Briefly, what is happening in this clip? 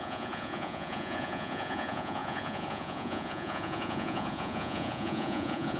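Fiat 480 tractor's diesel engine running steadily, driving a front-mounted wheat reaper.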